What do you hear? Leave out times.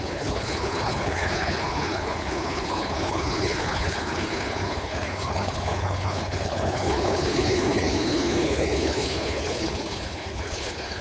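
BNSF grain train of covered hopper cars rolling past close by.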